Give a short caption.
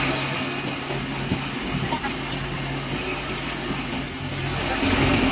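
Steady engine and road noise of a small open-sided passenger vehicle, heard from inside while it is moving.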